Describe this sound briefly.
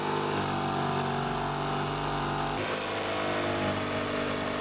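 DeWalt corded jigsaw running steadily as its blade cuts through the steel sheet-metal roof of a VW Kombi.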